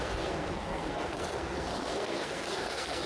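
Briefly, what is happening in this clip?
Steady wash of wind and river water along the shore.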